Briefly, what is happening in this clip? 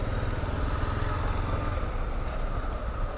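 Yamaha Lander 250 single-cylinder motorcycle engine running low while creeping and waiting in traffic.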